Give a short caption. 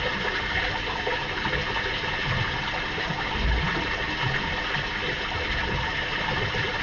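Water lapping gently against the hull of a drifting fishing boat.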